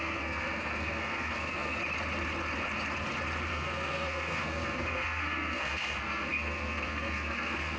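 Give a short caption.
Off-road race vehicle's engine running under way, heard from inside the open, caged cab: a loud, steady deep drone mixed with broad driving noise.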